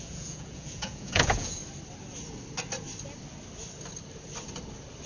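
Handling knocks and clicks with the engine stopped: a single heavy thump about a second in, then a couple of sharp clicks and lighter taps as the cap of a plastic lubricant jug is worked loose.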